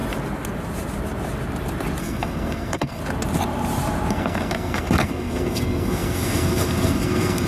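Plastic retaining clips on a Toyota RAV4 center console's side trim panel snapping loose as the panel is pried off with a plastic trim removal tool: two sharp snaps about two seconds apart, with lighter ticks between them. A steady hum comes in just after the second snap.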